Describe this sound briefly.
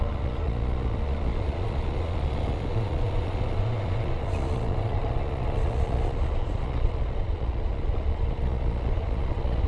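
Motorcycle engine running steadily at road speed, heard from on the moving bike.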